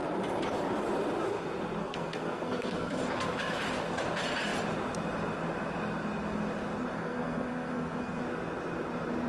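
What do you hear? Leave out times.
SEPTA Kawasaki streetcar running on street track.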